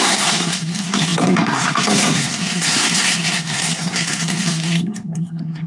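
Plastic packaging crinkling and rustling as it is handled and pulled open, with a few sharp clicks among it; the rustling stops about five seconds in, leaving only faint ticks.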